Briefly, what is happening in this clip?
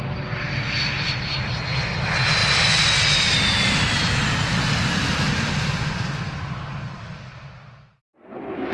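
EF-18 Hornet jet running its twin turbofans on the runway at takeoff power.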